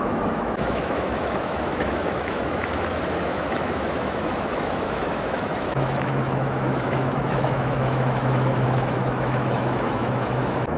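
Steady rushing of river water, with a low steady hum joining about five and a half seconds in.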